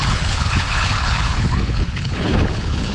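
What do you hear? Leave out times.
Wind buffeting the microphone of an action camera while skiing downhill, with the steady hiss of skis sliding over snow.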